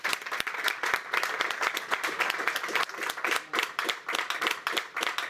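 Audience applauding: many people clapping together.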